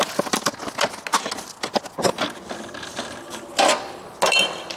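Irregular light metal clicks and knocks from a steel electrical panel enclosure and its fittings being handled and worked on, with two louder clanks near the end, the second ringing briefly.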